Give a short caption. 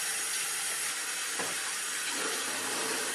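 Steady hiss of a frying pan of tofu, peas and meat sauce sizzling on a gas stove.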